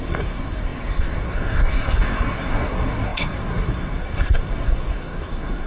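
Handling noise from fishing gear on a concrete pier: a few sharp clicks and a dull thump about four seconds in, over a faint steady background.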